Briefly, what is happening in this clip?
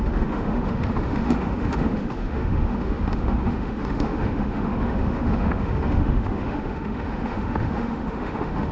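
Specialized Turbo Levo e-mountain bike riding a forest trail: steady tyre rumble on dirt and bike rattle, with wind buffeting the microphone.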